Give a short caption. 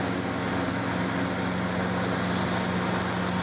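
White 195 Workhorse tractor's diesel engine pulling steadily under load, over the whir of the PTO-driven New Holland FP230 forage harvester chopping alfalfa and blowing it into the wagon. The machine din is unbroken.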